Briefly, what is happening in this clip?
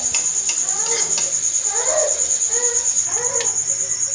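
Grated raw potato hitting hot oil in a kadhai.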